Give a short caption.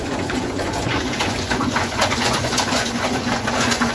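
A flock of racing pigeon cocks cooing continuously, with scattered light taps as they peck at the floor.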